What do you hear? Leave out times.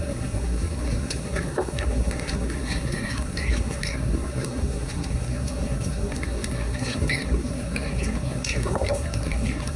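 A cat chewing small pieces of fruit fed from the hand, with many quick, irregular crunching clicks.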